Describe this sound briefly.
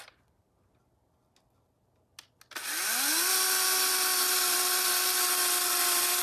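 DeWalt 20V MAX DCCS620 brushless battery chainsaw spinning up with a rising whine and running steadily while cutting through a wooden beam.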